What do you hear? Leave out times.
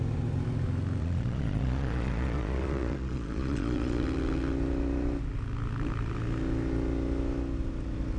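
Husqvarna Nuda 900's parallel-twin engine pulling hard through the gears.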